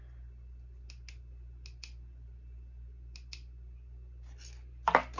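Small clicks from handling a flashlight and its box, several faint ones mostly in pairs, then a louder clatter about four and a half seconds in, over a steady low hum.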